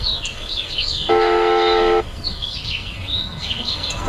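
Telephone ringback tone: one steady tone just under a second long, about a second in, as an outgoing call rings waiting to be answered. Birds chirp throughout.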